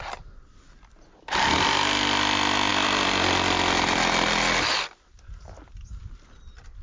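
Power saw cutting through a branch of a fallen tree. It runs at a steady pitch for about three and a half seconds, starting about one and a half seconds in and cutting off suddenly.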